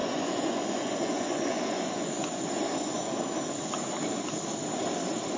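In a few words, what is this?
gas stove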